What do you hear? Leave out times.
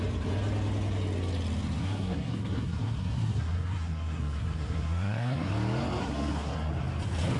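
Dirt late model race car's V8 engine heard from inside the cockpit while racing.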